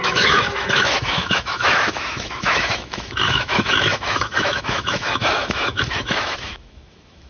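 A dog-like animal growling and snarling, rough and uneven, starting about half a second in and cutting off suddenly near the end.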